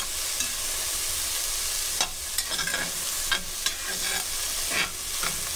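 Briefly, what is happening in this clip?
Diced onions sizzling in hot oil in a cast-iron Dutch oven, with a metal spoon stirring and scraping against the pot.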